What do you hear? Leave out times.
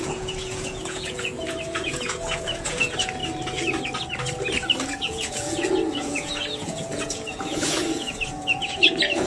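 Pigeons cooing, with a stream of quick high bird chirps and a few sharp knocks.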